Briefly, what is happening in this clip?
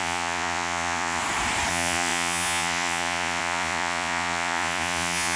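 Water rushing through concrete trout-farm raceways and spilling over the weirs between them.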